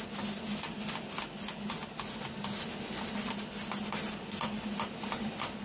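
Toilet paper soaked in isopropyl alcohol scrubbed back and forth over a printed circuit board, a quick, irregular scratchy rustle of many short strokes, cleaning flux residue off the solder side after desoldering.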